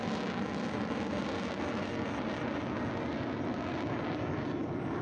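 Fighter jet's engines in a steady, loud rush of noise as the jet flies past overhead.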